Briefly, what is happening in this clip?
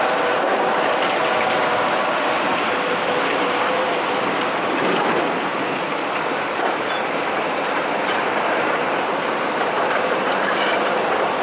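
Large CAT 374F excavator with a C15 diesel running under load as it slews and raises its boom.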